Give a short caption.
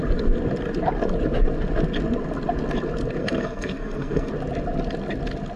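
Muffled underwater water noise picked up by a submerged camera: a steady low rushing sound with scattered faint clicks.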